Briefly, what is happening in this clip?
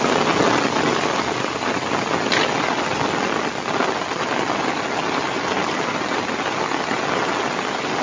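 Steady rain falling, a dense even hiss of drops.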